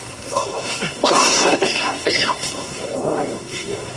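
Infant macaque crying: a few short shrill squeals and whimpers, loudest just over a second in, with a falling whine near the end.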